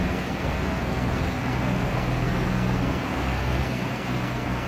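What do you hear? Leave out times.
Tour boat's motor running steadily under way, with water rushing past the hull.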